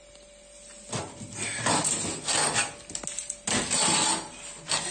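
Upright freezer's plastic drawer being pulled open: a run of sliding, scraping and knocking noises starting about a second in, with a sharp click near the middle.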